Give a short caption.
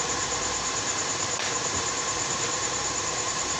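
Workbench handling sounds over a steady electrical hiss with a faint high whine.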